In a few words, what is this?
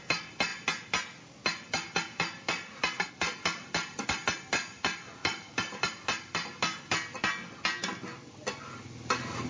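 spatulas on griddle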